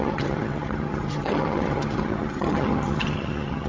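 Tennis ball struck back and forth in a rally: three sharp racket hits about a second and a half apart, with lighter ticks between, over a steady arena hum.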